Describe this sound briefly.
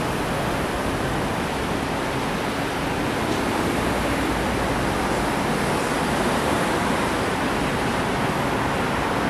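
Steady street traffic noise: cars rolling past slowly, giving an even hiss of tyres and engines with no distinct horn or voice.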